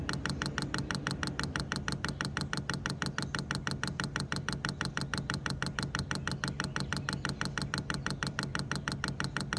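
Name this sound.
fuel pump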